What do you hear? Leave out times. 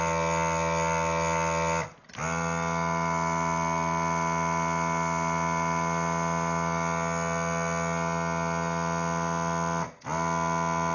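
Hakko FR-301 desoldering gun's built-in vacuum pump running with a steady hum, drawing molten solder off a circuit board's pins.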